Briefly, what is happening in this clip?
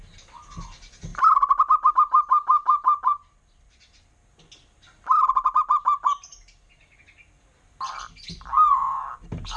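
Zebra dove (perkutut) singing.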